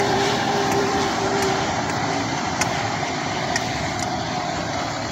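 Outboard motors of a long wooden river speedboat running at speed: a steady drone with a humming tone that fades out about two seconds in, growing slowly fainter as the boat draws away.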